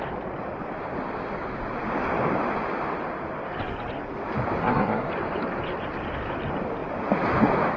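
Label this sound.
sea waves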